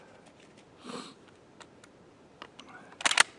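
Handling noise from a shooter settling prone behind a rifle: a soft breath about a second in, scattered small clicks, then two short bursts of rattling clicks, one a little after three seconds and one right at the end.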